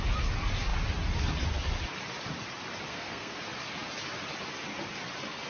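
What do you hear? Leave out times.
Steady rain falling on a paved street and foliage.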